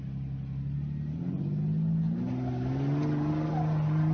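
Lifted Jeep Cherokee's engine revving hard under load as it climbs a steep rock ledge. The engine note rises about one and a half seconds in, holds high, then drops off suddenly just before the end.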